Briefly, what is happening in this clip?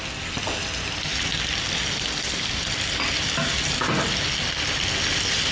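Chicken pieces sizzling in a frying pan while a spatula stirs them, scraping and knocking against the pan.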